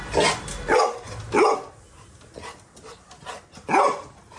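Labrador retriever barking at a stranger coming in the door: three barks in quick succession about half a second apart, then one more bark near the end. These are guarding alarm barks.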